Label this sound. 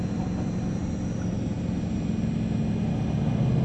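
car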